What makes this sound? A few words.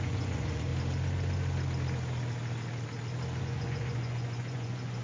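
car engine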